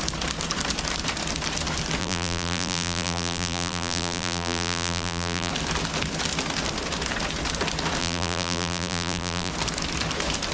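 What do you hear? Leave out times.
Fishing boat's engine running steadily, under a continuous hiss of spraying and splashing sea water as skipjack tuna are pole-caught over the side.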